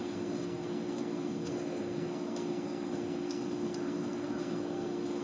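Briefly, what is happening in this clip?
Golden retriever puppies chewing on a tennis ball and a rubber toy.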